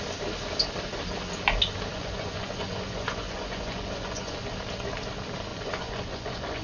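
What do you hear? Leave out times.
Battered breadfruit slices deep-frying in a wok of hot oil: a steady bubbling sizzle, with a few sharp clicks now and then.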